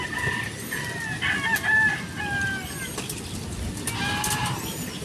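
Chickens calling: a drawn-out rooster crow with falling pitch over the first few seconds, and a further short call about four and a half seconds in.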